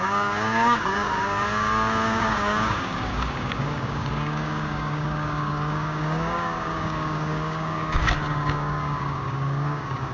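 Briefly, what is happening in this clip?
Snowmobile engine running under way, its pitch rising as the throttle opens and dropping back several times.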